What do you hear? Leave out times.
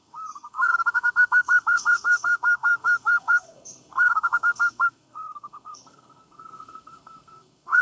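Zebra dove (perkutut), a female by the recording's own account, giving repeated short cooing phrases around a fixed pitch.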